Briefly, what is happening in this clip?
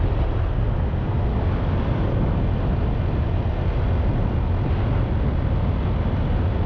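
Steady wind rushing over the microphone of a moving motorbike, with its engine and road noise underneath.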